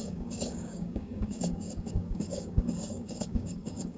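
Stylus writing on a tablet touchscreen: a run of faint, irregular quick taps and short scratches as letters are drawn.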